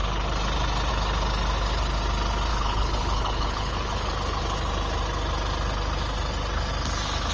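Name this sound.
diesel engine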